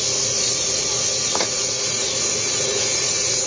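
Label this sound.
power tool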